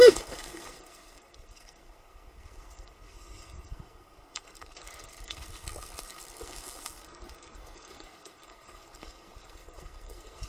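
A man's short, loud shout at the very start. Then the quieter running of a shallow river, with a hooked fish splashing at the surface, most around four and a half to six and a half seconds in.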